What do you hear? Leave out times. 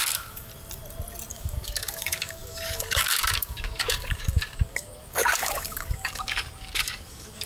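Hooked carp thrashing at the surface and in the shallows as it is played in and landed by hand, in several separate bursts of splashing and sloshing water.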